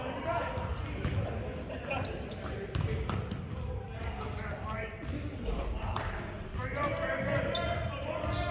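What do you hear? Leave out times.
Basketball bouncing on a hardwood gym floor during a full-court game, the bounces echoing in a large gym, with players' voices and shouts throughout.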